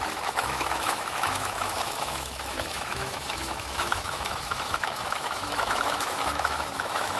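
Plastic toy trucks rolling over gravelly dirt: a steady crackling crunch of grit under the wheels, with many small clicks.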